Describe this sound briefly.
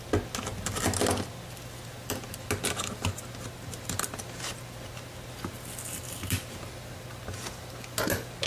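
Irregular clicks, taps and knocks of a Dell XPS 13 9365 laptop's plastic and metal parts being handled and set down during disassembly of its palmrest and keyboard assembly.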